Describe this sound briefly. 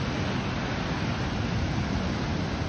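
Steady rush of sea waves washing onto a sandy beach, with wind on the microphone.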